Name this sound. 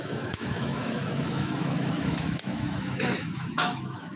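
hand tool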